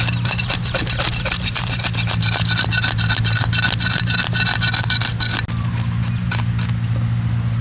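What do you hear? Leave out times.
Steel cleaver scraping scales off a fish on a wooden chopping block.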